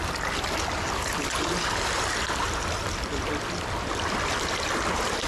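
Small sea waves washing and lapping among rocks at the water's edge, a steady rushing sound, with wind rumbling on the microphone and a few faint light ticks.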